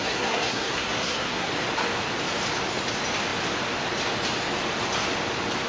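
Steady factory-floor noise of car-body conveyor machinery: an even, rushing hiss with faint scattered clicks.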